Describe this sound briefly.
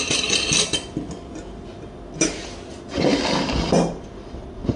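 Stainless steel rat drain guard being handled on a wooden table.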